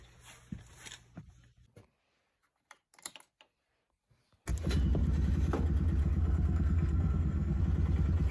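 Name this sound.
ATV engine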